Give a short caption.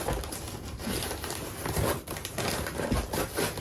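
Irregular crinkling and rustling, broken by several sharper clicks and knocks.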